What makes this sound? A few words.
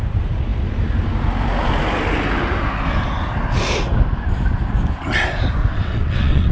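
wind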